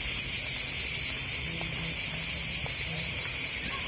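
A chorus of cicadas buzzing steadily, a dense high-pitched hiss with no pauses.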